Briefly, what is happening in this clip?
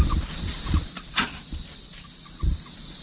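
Insects singing: one steady, high-pitched trill.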